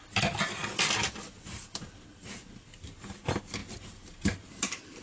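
Plastic parts of a string trimmer's control handle clicking and clattering as they are handled, the throttle trigger and its springs being taken out. The clicks are scattered, with two sharper ones a little before the end.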